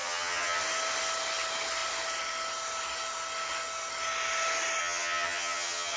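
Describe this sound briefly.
Cordless electric air duster (a handheld mini blower) running with a brush attachment.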